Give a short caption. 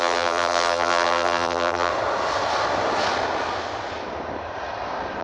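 Airbus Beluga XL's twin Rolls-Royce Trent 700 turbofans spooling up to take-off thrust.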